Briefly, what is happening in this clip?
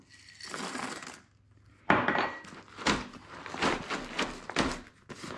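Loose dried food poured into a bag and rattling inside it as the bag is filled to make a sandbag. It starts with a couple of sharp clicks.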